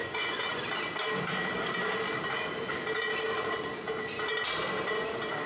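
Metal weight plates and barbells clinking and clanking, many irregular knocks, over a steady high whine.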